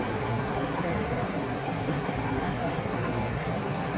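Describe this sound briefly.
Door-closing warning beeps on an MTR Island Line M-Train.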